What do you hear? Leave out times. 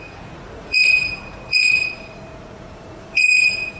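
Built-in buzzer of a Retekess T-AC03 access-control keypad giving a short, high beep with each key press. About a dozen beeps come at an uneven pace as a user ID and card number are keyed in during programming.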